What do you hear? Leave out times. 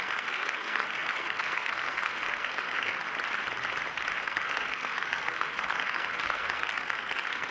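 Concert audience applauding, a long, steady round of clapping.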